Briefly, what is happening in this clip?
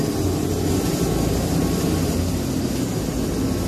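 Tiger King TK-2000 forced-air heater running: a loud, steady rush of fan and burner.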